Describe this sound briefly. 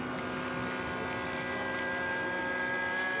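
Radio-controlled model floatplane's engine buzzing on a low pass.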